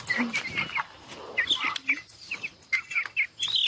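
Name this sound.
birds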